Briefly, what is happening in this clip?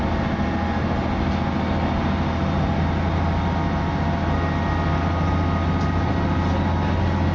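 Hitachinaka Seaside Railway Minato Line diesel railcar under way, heard from inside the passenger cabin: a steady low engine drone with running noise and faint thin whining tones above it.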